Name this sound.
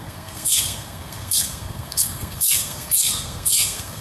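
monkey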